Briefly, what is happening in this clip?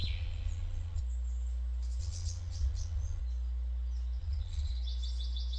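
Bird songs from a bird video playing through computer speakers.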